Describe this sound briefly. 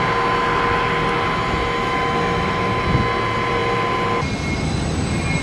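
Künz gantry crane's machinery running while its spreader handles a shipping container.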